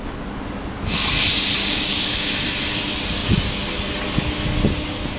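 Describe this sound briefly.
SNCF Z 6400 electric multiple unit starting off.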